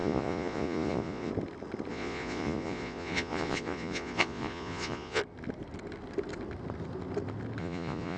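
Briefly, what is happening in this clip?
Road and wind noise of a bicycle ride on a city street, picked up by a camera on the bike: a rough, crackling rush with sharp knocks from bumps in the pavement.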